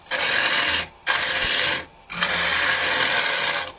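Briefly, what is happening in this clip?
A turning tool cutting the inside of a wooden bowl spinning on an electric lathe, a rasping scrape.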